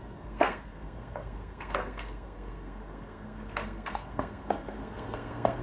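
Scattered plastic clicks and knocks from a Loren Sid pedestal fan's head being tilted and turned by hand, about eight in all, the loudest under a second in.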